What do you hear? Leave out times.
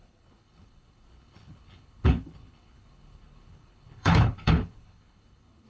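Ceramic plates and bowls clinking and clattering as they are lifted off a cabinet shelf.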